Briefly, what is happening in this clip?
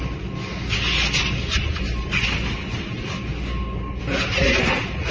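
Shaggy fur costume rustling and brushing against the microphone in several swishing bursts as it is handled.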